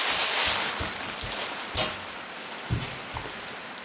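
Yellow plastic bag rustling and crinkling as a hand rummages in it, loudest in the first second and then dying away, with two light clicks later on.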